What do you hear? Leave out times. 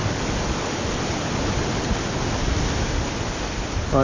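Turbulent inlet current churning around the concrete jetty pilings: a steady rush of moving water that holds at one level throughout.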